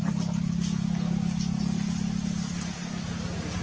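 An engine running steadily with a low, fast-pulsing hum that eases off about three seconds in.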